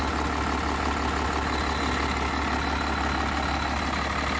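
Warmed-up 12-valve 5.9 Cummins inline-six turbo diesel idling steadily, heard close up in the open engine bay.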